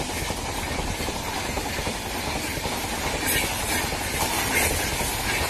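LHB passenger coaches of a Rajdhani Express passing close by at about 130 km/h: a steady rush of wheel-on-rail rumble and air noise. Sharper wheel clicks run through the second half.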